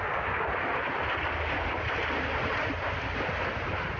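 Aircraft flying over, a steady engine noise with a low rumble underneath.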